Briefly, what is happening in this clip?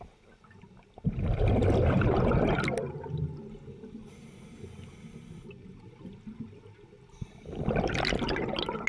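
Scuba diver's regulator exhaust underwater.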